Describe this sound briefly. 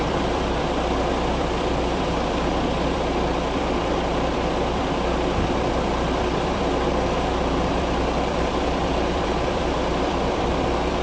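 Heavy diesel truck engines running steadily: an even, low engine drone that holds the same level throughout.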